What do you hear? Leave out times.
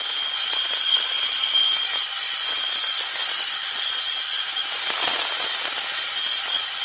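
Benchtop bandsaw cutting through a block of stacked pallet-wood boards: the hiss of the blade in the wood over a steady high-pitched whine from the running saw.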